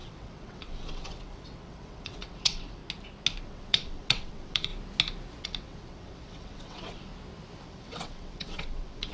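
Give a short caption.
A hand-held dough cutter slicing a thin sheet of dough into strips on a work surface: a run of short, irregular clicks and taps as the blade meets the board.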